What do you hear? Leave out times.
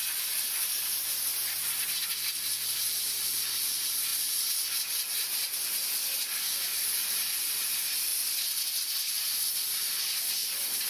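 Commercial steam cleaner's wand jetting steam onto a car engine bay: a steady, loud hiss with no breaks.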